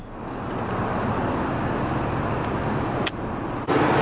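Steady road noise inside a car's cabin, ended by a sharp click a little over three seconds in.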